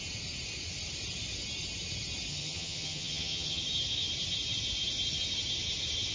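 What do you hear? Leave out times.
A dense chorus of forest insects.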